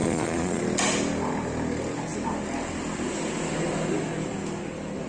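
Carom billiard balls clicking together once, sharply, about a second in, over a steady low background hum.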